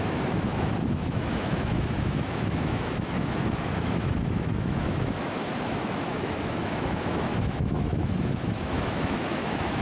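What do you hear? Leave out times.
Sea surf breaking and whitewater washing up the beach, a steady rush of foaming water, with wind buffeting the microphone in gusts.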